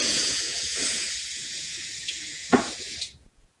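A long, slow inhale through the nose into the microphone: a steady hiss lasting about three seconds that fades gradually before stopping. There is a short click near the end.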